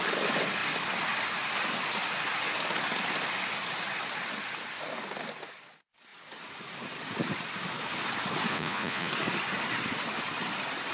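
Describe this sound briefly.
A 5-inch gauge live steam model locomotive of an LNER Peppercorn A1 hissing steadily as steam escapes, with a few light clicks.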